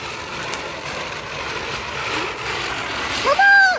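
A fountain firework (anar) hissing steadily as it burns. Near the end a high-pitched voice cries out once, for about half a second, and this is the loudest sound.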